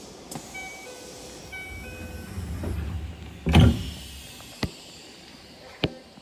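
Keisei commuter train's door chime sounding in short tones, then the sliding doors shutting with a loud thud about three and a half seconds in, followed by two sharp clicks as the train pulls out.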